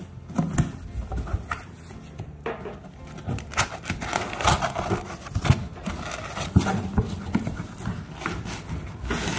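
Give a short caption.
Cardboard box flaps and an inner cardboard insert handled and pulled apart by hand.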